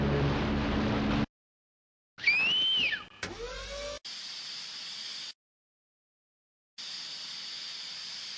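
Steady hiss of water spraying from a fire boat's water cannon, in three stretches with short silent gaps, starting about halfway in. Before it come a short engine-like rumble and a loud brief whine that rises and falls.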